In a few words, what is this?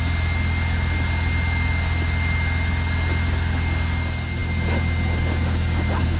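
carpet extractor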